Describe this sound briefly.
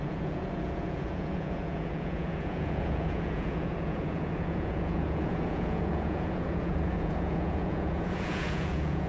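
Volvo Endurance single-deck bus heard from inside the saloon while it drives: a steady, loud diesel engine drone with road and body noise.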